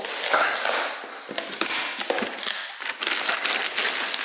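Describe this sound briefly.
Clear plastic packaging bag crinkling and rustling as it is handled around a set of exhaust headers in a cardboard box, with small irregular crackles and knocks.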